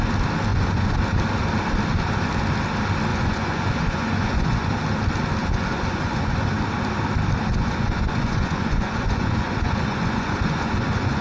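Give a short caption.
Cordouan HM1100 ultralight's engine and propeller droning steadily in flight, heard from a wing-mounted camera, with heavy wind buffeting on the microphone.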